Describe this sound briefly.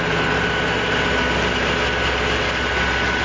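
Diesel locomotive pulling a passenger train slowly out of the station past the listener.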